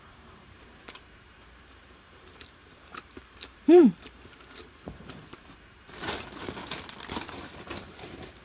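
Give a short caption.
Close-miked chewing: soft mouth clicks and smacks of someone eating.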